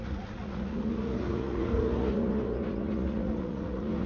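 Mini Cooper's engine held at high, steady revs while the car drifts on loose dirt, over a low rumble.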